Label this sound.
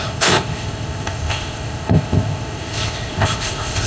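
cordless drill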